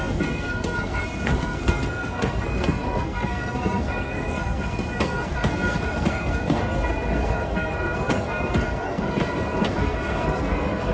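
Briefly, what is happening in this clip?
Freight train cars rolling past through a grade crossing, with wheels clattering on the rails and a steady high ringing tone.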